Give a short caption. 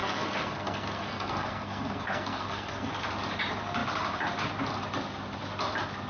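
Electric garage door opener raising a sectional overhead garage door: a steady motor hum with scattered clicks and rattles from the door panels and rollers.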